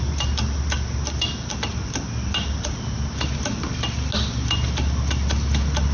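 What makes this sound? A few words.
clicks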